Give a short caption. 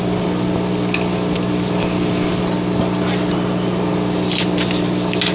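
Steady low electrical hum.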